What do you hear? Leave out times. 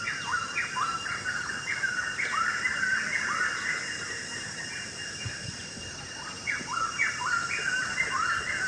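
Outdoor countryside ambience: birds chirping in quick repeated notes, over a steady high insect drone.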